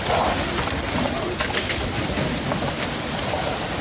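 Field sound of riot police clearing a tent camp: plastic sheeting rustling and a few sharp clatters around the middle, over a steady low rumble.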